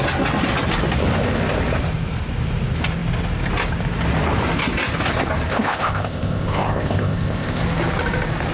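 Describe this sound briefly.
Jeep Wrangler's engine running at low revs under load as it crawls over a rutted dirt step, with scattered knocks and scrapes from the tyres and brush.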